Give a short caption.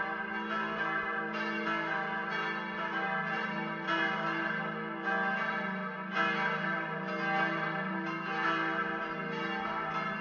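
Full peal of four church bells, tuned e', g', a' and c'', all ringing together, their strokes overlapping continuously in an irregular, shifting pattern.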